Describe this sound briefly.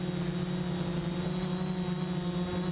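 Motors and propellers of a small remote-controlled camera aircraft running, heard up close from its onboard camera: a steady hum whose pitch dips and rises several times with throttle changes.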